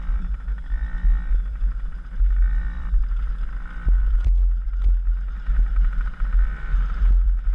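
Dirt bike engine running and changing pitch as the bike is ridden over grass, under heavy wind buffeting on a helmet-mounted microphone. A few sharp knocks come about halfway through.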